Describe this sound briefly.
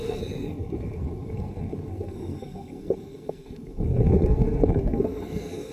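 Scuba regulator breathing underwater.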